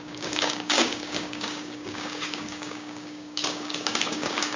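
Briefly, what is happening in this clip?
Shiny silver wrapping paper crinkling and tearing in irregular bursts as a present is unwrapped by hand, over a faint steady hum.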